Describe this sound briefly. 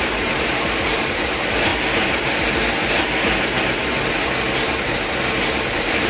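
Cylindrical fireworks fountain (Golden Daffodil) spraying sparks.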